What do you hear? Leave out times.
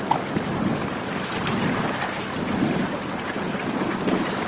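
Wind buffeting the microphone: a steady rushing noise that swells and eases in gusts.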